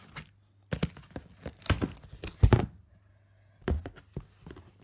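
Cardboard box being opened by hand, its taped flaps pulled apart, giving a run of sharp crackles and knocks with a short quiet spell about three seconds in.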